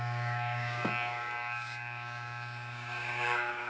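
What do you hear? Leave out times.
Corded electric hair clippers buzzing steadily as they shave the head, growing louder and raspier in several passes as the blades cut through short hair.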